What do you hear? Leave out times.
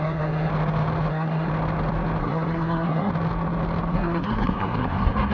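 Evinrude outboard racing engine running flat out.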